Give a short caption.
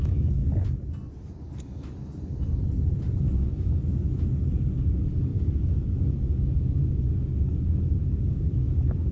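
Wind buffeting the microphone.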